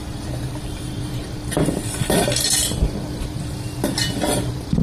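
Coconut pieces and cashew nuts dropped by hand into a stainless-steel mixer-grinder jar: a few scattered clinks and knocks against the steel, with a louder knock near the end.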